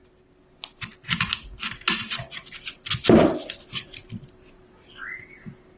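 A chef's knife crunching through a crisp apple in a run of crackly snaps, ending in a loud knock about three and a half seconds in as the blade meets the bamboo cutting board.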